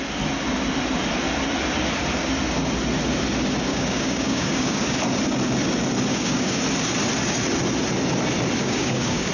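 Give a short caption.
Container freight train passing close by at a station.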